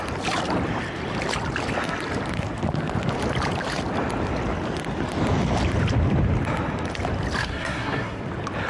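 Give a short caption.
Choppy sea water sloshing and splashing around a phone held at the surface in a bag, with wind on the microphone.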